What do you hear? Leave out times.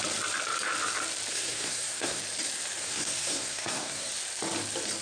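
Tomato, shallots and spices sizzling in hot oil in an aluminium pressure cooker while a steel ladle stirs and scrapes against the pot, giving frequent short clinks over the steady sizzle. This is the stage of sautéing the tomato until it mashes down.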